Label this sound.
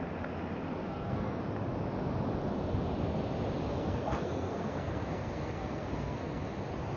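rushing noise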